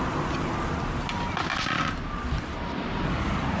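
A parked bicycle being handled: a few sharp clicks, then a quick cluster of louder metallic clicks and rattles about halfway through, over a steady low street rumble.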